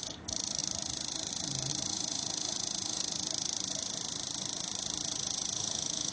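High-voltage electric arc burning across the output leads of a 1500 W electric shock-fishing machine: a steady, high-pitched buzzing hiss with a fast ripple. It drops out for an instant just under half a second in and cuts off near the end.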